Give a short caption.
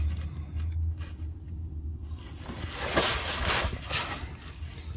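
Hands working a crankshaft position sensor and its gasket into its bore: scattered small clicks and two spells of rustling, over a low steady hum.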